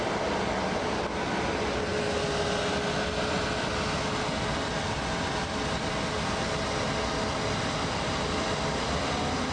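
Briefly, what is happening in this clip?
Interior noise of a US Army Humvee on the move: the V8 diesel engine and drivetrain running under a steady rush of road and tyre noise.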